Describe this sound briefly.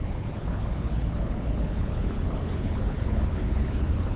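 City street traffic: a steady low rumble of cars driving through an intersection, with no single sharp event standing out.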